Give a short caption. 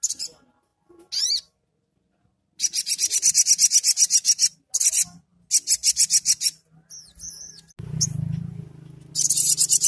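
Sunbird singing: bursts of very rapid, very high, buzzy trills.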